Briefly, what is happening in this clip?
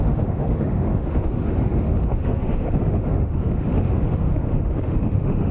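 Steady wind rush on the microphone of a moving motorcycle, with the motorcycle's engine and road noise underneath.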